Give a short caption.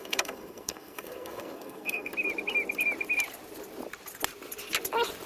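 Scattered light clicks and taps of a hand handling parts in a car's engine bay.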